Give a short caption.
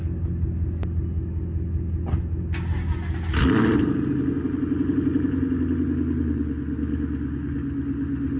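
Boosted 2014 Ford Mustang GT 5.0 V8 with Dynatech longtube headers and Borla exhaust, idling.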